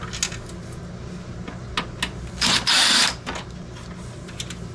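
Cordless drill-driver spinning briefly about three seconds in, backing a screw out of the dehumidifier's plastic front panel, with light clicks and taps of handling before and after.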